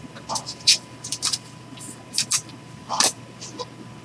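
Glossy Panini Prizm basketball trading cards being flipped through by hand: about eight short, sharp card slides and flicks spaced irregularly.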